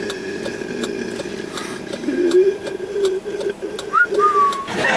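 Regular soft ticking, about two a second, under a faint steady hum inside a car. About four seconds in, a short whistle rises sharply and then holds one note for about half a second. Loud chatter cuts in right at the end.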